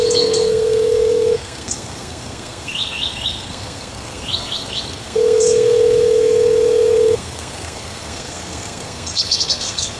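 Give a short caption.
Telephone ringing tone.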